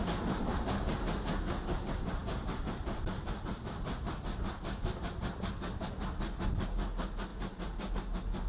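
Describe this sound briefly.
Steam-hauled passenger train running steadily behind BR Standard Class 2 2-6-0 locomotive 78022. The continuous rumble and clatter of the coaches' wheels on the rails mixes with the hiss of the locomotive's steam exhaust.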